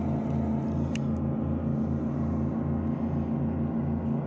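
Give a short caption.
An engine running steadily under load with an even low pulsing.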